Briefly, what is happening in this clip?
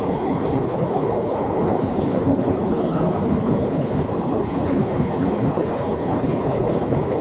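Electric multiple unit (EMU) suburban local train running past close by at speed, its wheels rolling over the track.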